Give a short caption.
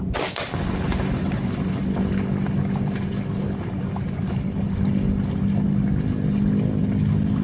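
A single air rifle shot.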